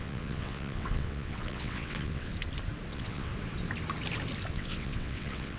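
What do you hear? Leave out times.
Steady rushing of a waterfall, with wind buffeting the microphone and scattered short clicks throughout.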